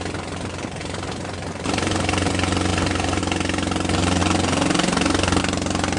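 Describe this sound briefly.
A wooden boat's engine running steadily under way, over a hiss of wind and water.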